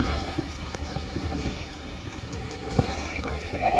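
Players' voices at a cricket ground with faint thuds. Near the end a player starts a drawn-out shout that rises in pitch.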